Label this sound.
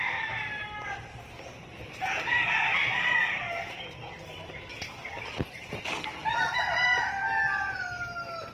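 rooster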